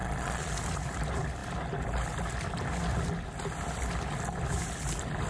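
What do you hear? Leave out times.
Double-bladed kayak paddle dipping and splashing into the sea in repeated strokes, over a heavy low rumble of wind on the microphone.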